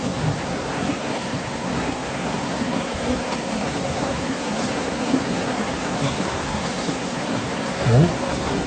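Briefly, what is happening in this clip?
Shallow rocky stream flowing steadily over stones, an even rushing noise.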